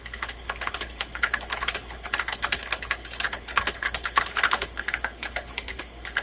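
Apple Lisa 2 keyboard being typed on: a quick, irregular run of key clicks, several a second, thinning out to a few strokes near the end.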